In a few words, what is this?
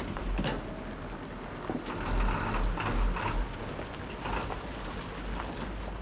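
milk churns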